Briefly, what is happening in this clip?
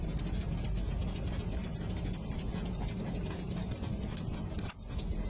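Steady, loud low rumble of background machine-like noise throughout, with frequent short clicks and scrapes of a knife blade against a wooden cutting board as it slices and scores fish.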